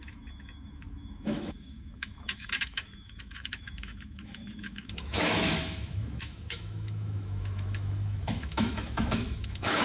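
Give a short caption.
Metal hand tools and engine parts clicking and clanking as a timing chain tensioner is fitted and its bolt is run in with a ratchet.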